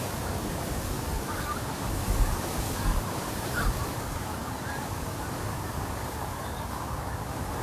Soundscapes > Nature
Pint Footed Geese, sound collage
Stitched together from two short extracts of a longer recording. A little curlew makes an appearance towards the end. Pink footed geese at dusk roosting at Aberlady Bay. End of Storm Amy. Line Audio CM4s, ORTF. 5th October, 2025.
birds, coast, field-recording, geese